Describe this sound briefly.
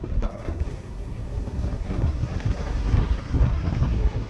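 Wind rushing over the camera microphone at downhill speed, over the low rumble and scattered rattles of a Fezzari La Sal Peak 2.0 mountain bike rolling down a rough, dry dirt trail.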